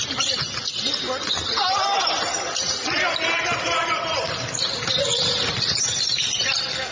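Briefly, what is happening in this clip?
A basketball being dribbled on a hardwood court, sneakers squeaking as players move, in a big echoing gym.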